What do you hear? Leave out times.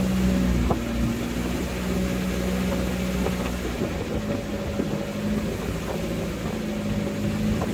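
Engine of a motorized wooden river boat running steadily under way, with water hissing along the hull.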